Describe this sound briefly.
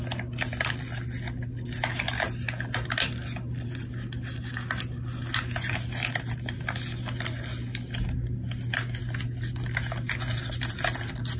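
A sheet of paper being folded and creased by hand: irregular crinkles, rustles and sharp little clicks, over a steady low hum.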